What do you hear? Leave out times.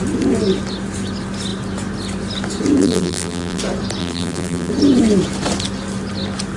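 Homing pigeons bathing in a shallow tub of water, wings beating and splashing in sudden flurries.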